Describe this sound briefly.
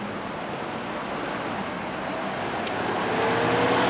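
Road traffic noise, with vehicles running close by on the street.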